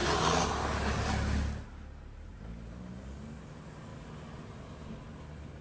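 Sherp amphibious ATV's diesel engine running hard and rising in pitch as it drives. About two seconds in, the sound drops suddenly to a quieter, steady engine hum with rushing noise.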